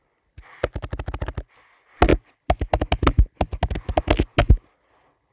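Typing on a computer keyboard: a quick even run of keystrokes about half a second in, a longer irregular run of keystrokes through the middle, and two last taps near the end.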